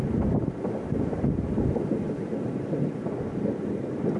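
Distant fireworks going off across a city: a dense, continuous rumble of many overlapping booms.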